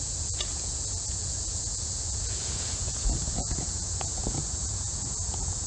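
A steady, high-pitched chorus of insects droning without a break, over a faint low rumble, with a few soft ticks about midway.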